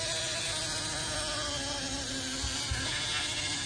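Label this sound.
toy motor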